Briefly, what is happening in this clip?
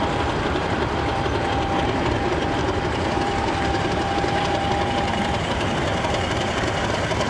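British Rail Class 50 diesel-electric locomotive's English Electric 16-cylinder engine running steadily as the locomotive moves slowly past hauling goods wagons, with the rumble of the train rolling on the track.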